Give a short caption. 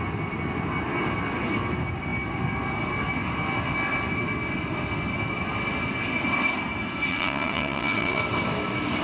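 Airbus A310-300's twin turbofan engines at takeoff thrust during the takeoff roll: a loud, steady jet rumble.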